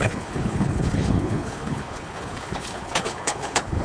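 Wind buffeting the camera microphone as an uneven low rumble, with a few short clicks in the last second and a half.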